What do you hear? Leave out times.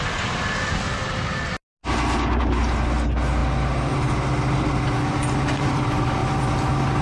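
Steady rushing noise in the field while a John Deere S670 combine harvests.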